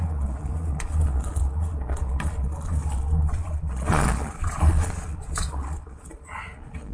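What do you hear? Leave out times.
Car driving at night, heard from inside the cabin as a steady low road-and-engine rumble with small rattles.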